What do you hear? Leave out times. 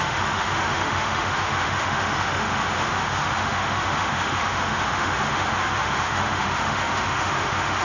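Heavy diesel truck engine idling steadily, an even unbroken rumble.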